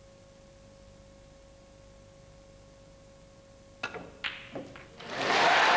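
Snooker cue strikes the cue ball about four seconds in, followed by two more sharp clicks of balls making contact as the pink is potted, over a faint steady hum. A second later the arena crowd breaks into loud applause.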